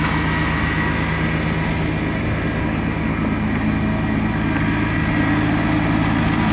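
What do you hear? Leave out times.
Four-wheel-drive New Holland compact tractor's diesel engine running steadily under load while it pulls a chain harrow.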